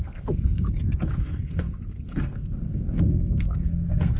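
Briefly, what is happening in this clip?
Water lapping and slapping against a bass boat's hull in short irregular splashes, over a low wind rumble on the microphone.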